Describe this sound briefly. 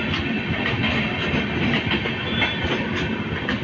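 Passenger train coaches rolling past, wheels clattering over the rail joints with a steady rumble.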